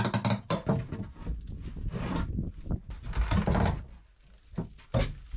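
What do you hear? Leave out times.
Old wooden boards being wrenched off a shack wall by hand.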